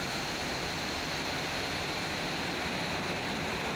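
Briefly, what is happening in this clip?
Tokyo Metro 05-series subway train starting to pull out of an underground station platform, running with a steady rumble.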